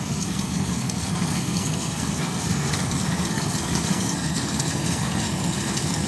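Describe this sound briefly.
FMWorld combine harvester running as it cuts and threshes rice: a steady engine drone with a constant hum.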